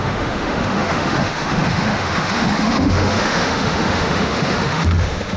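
River rapids rushing steadily around boulders, with two short low thumps, about three and five seconds in.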